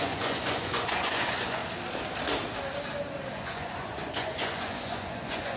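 Tamiya Mini 4WD cars running on a plastic lane track: a faint wavering motor whine under a dense run of rapid clicks and rattles.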